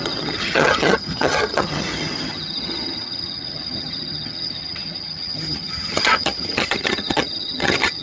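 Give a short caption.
Insects calling on a steady high note, with repeated knocks and clatter of metal camp cookware being handled.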